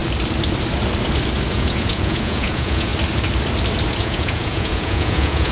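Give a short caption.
Steady rain falling hard, an even hiss with scattered sharp hits of individual drops.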